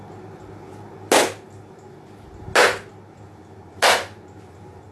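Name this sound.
hand clap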